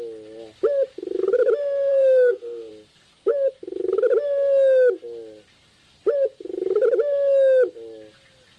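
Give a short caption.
A puter pelung, a Barbary dove kept for its loud, long coo, cooing over and over.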